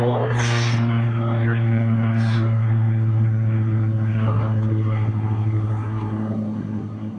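A loud, steady mechanical drone: a low motor hum with its overtones, unchanging in pitch, with a few brief clicks or rustles over it.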